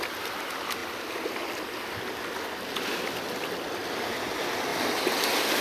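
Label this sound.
sea water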